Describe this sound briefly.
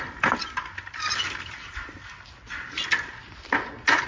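Hammer striking metal fittings on a wooden fence post in quick bursts of blows, each blow with a short metallic ring, to work loose the taut chain holding up the fence.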